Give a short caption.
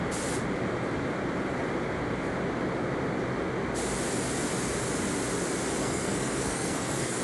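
Gravity-feed paint spray gun spraying, a loud steady hiss of compressed air.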